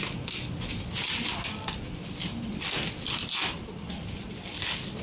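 Clear 10-micron stretch wrap film crackling and crinkling as it is pulled off the roll and stretched and pressed by hand, in several short irregular rustles, the loudest about three and a half seconds in.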